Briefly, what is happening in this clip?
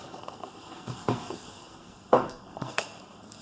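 A cardboard knife-set box being opened and handled: rubbing and rustling of the lid and insert.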